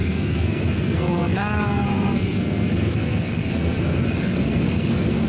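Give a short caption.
Steady engine and road noise inside a city bus cabin as it drives.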